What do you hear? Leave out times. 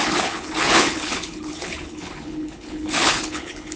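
Silver-and-red crinkle-fabric cat tunnel rustling and crackling as cats push and scramble against it. The crackling is faint and comes in spells.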